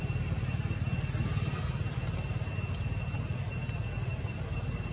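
A steady low rumble of the idling-engine kind, with a constant high insect drone over it and a few faint high chirps.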